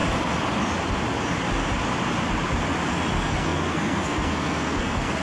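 Steady road traffic noise: cars, taxis and vans driving past on a wide, busy city roundabout.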